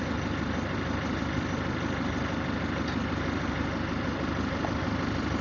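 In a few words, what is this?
road traffic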